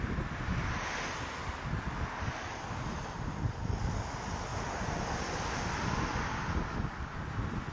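Wind buffeting the microphone of a bike-mounted camera while riding, an uneven low rumble over a steady hiss of air and road.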